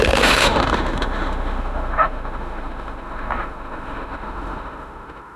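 Car crash: a loud crunching, clattering collision noise with many sharp knocks, cutting off about half a second in. After it only a faint hiss with two small knocks remains, fading out near the end.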